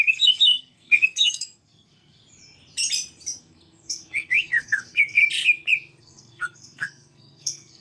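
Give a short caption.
Male greater green leafbird (cucak hijau) singing in bouts of rapid chirps, trills and whistled notes, with short pauses between the bouts.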